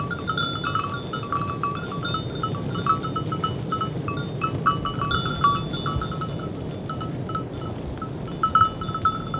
Goats grazing in the meadows. Sometimes they are afraid and move in herds.
sound Device Mix Pre6II + Cinela Albert TRI DPA4022.
6 April 2021, 16:03